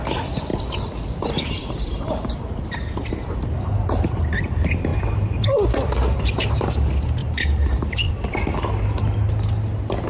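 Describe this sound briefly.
Tennis play: irregular sharp racket strikes and ball bounces on the court.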